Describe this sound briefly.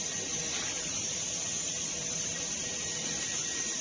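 Machine tools cutting and grinding graphite blocks.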